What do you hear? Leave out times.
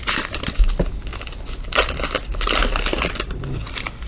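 Foil wrapper of a trading-card pack crinkling and tearing as it is opened by hand.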